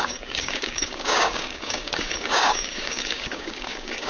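A cyclist breathing hard while pedalling uphill, one heavy breath about every 1.3 seconds, over the crunch and rattle of tyres on loose gravel.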